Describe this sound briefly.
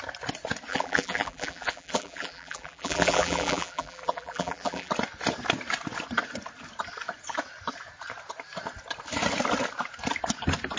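Pigs eating wet slop from a bowl: rapid wet chomping and slurping with splashes of liquid feed, rising in a few louder surges.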